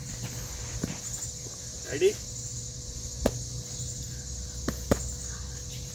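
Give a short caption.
Steady high-pitched chorus of insects, with a few sharp knocks scattered through it.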